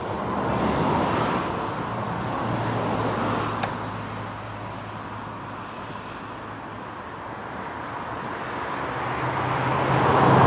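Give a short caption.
Two motor vehicles passing by, each one swelling up and fading away.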